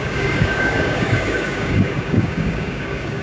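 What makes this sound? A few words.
fan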